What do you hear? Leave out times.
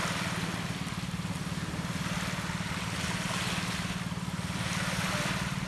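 Small sea waves washing onto a sandy beach.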